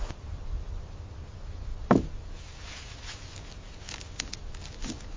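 A single dull knock about two seconds in, then a few light clicks and rustles, as bunches of grapes are laid by gloved hands into a plastic harvest bin.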